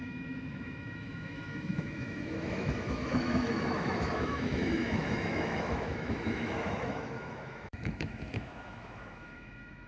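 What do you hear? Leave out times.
An electric multiple-unit commuter train passing.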